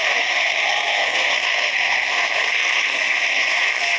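Large crowd applauding, with voices calling out over the clapping.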